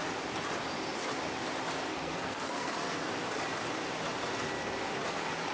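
Daewoo 255LC-V crawler excavator running under load as it digs and lifts soil, the diesel engine and hydraulics making a steady noise, with scattered metallic clanks from the bucket and boom linkage.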